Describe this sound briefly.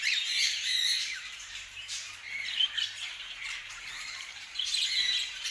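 A group of caged cockatiels chirping and squawking, a continuous chatter of many short overlapping calls.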